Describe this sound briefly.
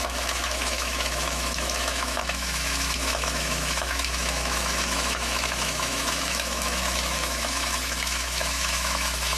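Chunks of meat and bone sizzling and crackling steadily as they brown in hot oil in a stainless steel pot, with a steady low hum underneath.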